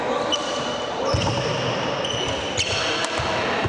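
Badminton doubles rally: rackets striking the shuttlecock with sharp pops, and players' sports shoes squeaking in short high chirps on the wooden court floor, echoing in a large indoor hall.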